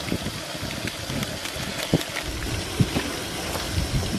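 Steady rushing of flowing river water, with a few light knocks and clicks over it.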